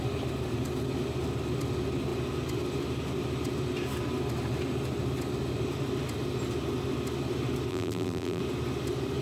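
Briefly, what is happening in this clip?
Canon inkjet photo printer running as it prints a photograph and slowly feeds the sheet out: a steady mechanical hum.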